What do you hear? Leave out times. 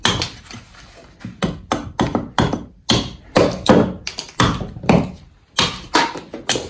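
An 800-gram Basque axe carving a green stick held upright on a wooden chopping block.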